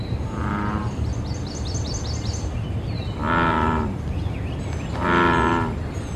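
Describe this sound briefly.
American bullfrog calling.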